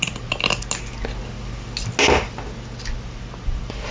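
Scissors snipping through a strip of craft mesh in a few quick small clicks, then a single louder knock about one and a half seconds in.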